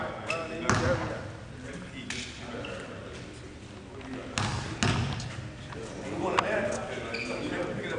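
A basketball bouncing on a hardwood gym floor, four sharp thuds that echo in the hall: one about half a second in, two close together near the middle, and one near the end. Low voices of the players talk under it.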